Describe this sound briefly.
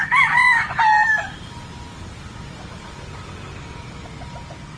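Roosters crowing.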